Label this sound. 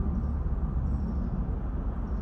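bird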